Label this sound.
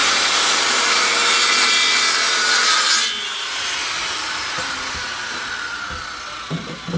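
circular saw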